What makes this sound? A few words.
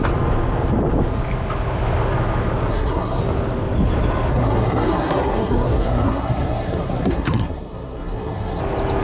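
vehicle engine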